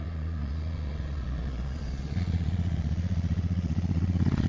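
A combustion engine running hard, its pitch sagging slightly and then holding steady. It gets louder about halfway through.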